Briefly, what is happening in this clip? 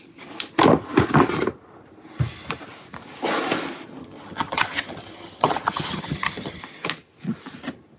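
Paper instruction booklet being handled and leafed through, its pages turning and rustling.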